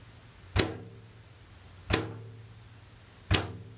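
Meinl Sonic Energy wave drum (ocean drum) struck with a light hand tap against its shell, the frame-drum 'chick' edge sound: three taps about a second and a half apart, each with a short ring from the drum.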